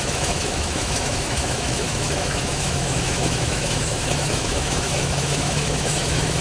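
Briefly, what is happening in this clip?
Steady rush of running water from a small stream.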